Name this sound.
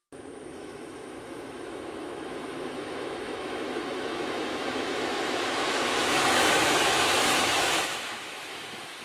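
train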